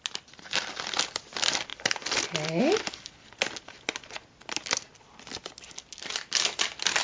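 Thin clear plastic bag crinkling and crackling in irregular bursts as small plastic toys are handled and pulled out of it. A short rising vocal sound about two and a half seconds in.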